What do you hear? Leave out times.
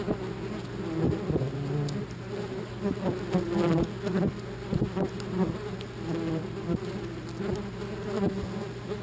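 Wasps buzzing around a nest close to the microphone, with frequent sharp taps as they bump against the camera housing.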